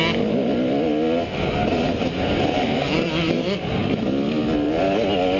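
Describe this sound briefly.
Dirt bike engine heard close up from a camera mounted on the bike, revving up and down without a break as the bike is ridden hard along a rough trail.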